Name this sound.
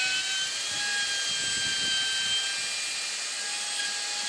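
router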